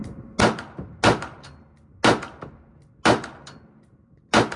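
AR-15 rifle with a 16-inch 5.56 upper firing five semi-automatic single shots, spaced irregularly about a second apart, each with a short fading echo.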